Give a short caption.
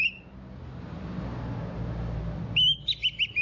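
Orange-headed thrush singing.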